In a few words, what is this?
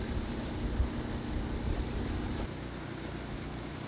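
hammer, concrete mixer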